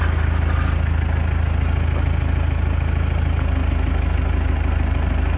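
Forklift engine idling steadily as it holds the chained engine being hoisted out of the car.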